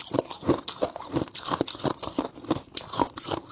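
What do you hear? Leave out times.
Freezer frost being bitten and chewed close to the microphone: dense, rapid crunching.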